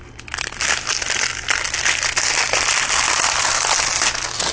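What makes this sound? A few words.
plastic bag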